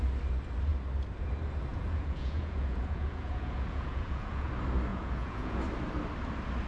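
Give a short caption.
City street traffic: cars driving along a boulevard, a steady rumble.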